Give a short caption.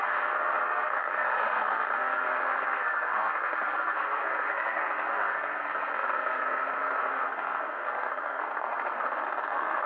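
Small moped engine running steadily while riding along the road, mixed with the rush of wind and road noise on the bike-mounted microphone.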